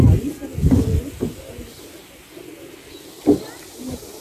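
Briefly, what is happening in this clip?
Wind gusting on the microphone.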